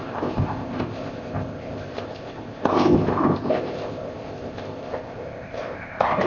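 Bowling alley sound: balls rolling down the lanes and pins crashing, with two loud crashes of pins, about three seconds in and again near the end.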